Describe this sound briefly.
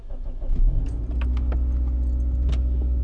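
Car engine started with the ignition key.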